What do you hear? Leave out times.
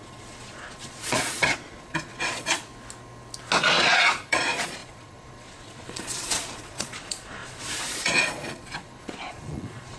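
Serrated bread knife sawing through a rolled log of cinnamon-roll dough, with scattered scrapes, taps and clinks of the knife against the board and a metal baking tray. The sounds come irregularly.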